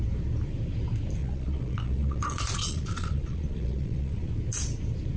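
Snow crab being eaten: the shell crackling as gloved hands break it open and pick it, with a quick run of sharp snaps about halfway through and a single one near the end, along with chewing.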